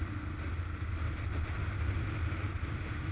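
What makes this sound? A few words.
motorcycle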